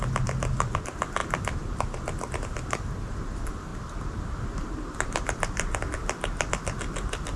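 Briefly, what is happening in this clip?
Beaver gnawing wood.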